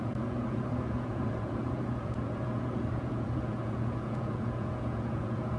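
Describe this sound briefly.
A steady low hum with a faint even hiss, unchanging throughout.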